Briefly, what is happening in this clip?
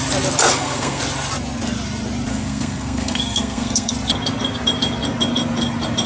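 A steady machine hum with a few light clinks and clicks.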